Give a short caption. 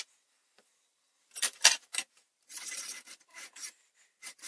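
Metalwork on small steel lock parts held in a bench vise.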